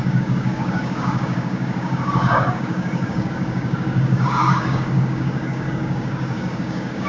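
Fujitec Zexia traction elevator car travelling upward, a steady low hum from the ride. There are two brief swells of rushing noise about two and a half and four and a half seconds in. A single chime tone begins right at the end as the car nears its stop.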